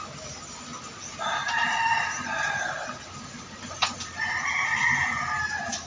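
A rooster crowing twice, each crow about a second and a half long, with a short sharp click between the two crows.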